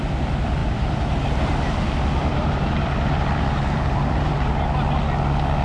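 Helicopter flying low over the surf, a steady low engine and rotor drone over the wash of breaking waves.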